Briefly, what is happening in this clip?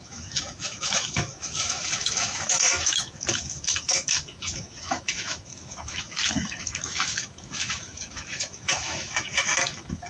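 Fingers mixing rice by hand on a plate, with irregular sharp clicks and taps as the fingers strike the plate.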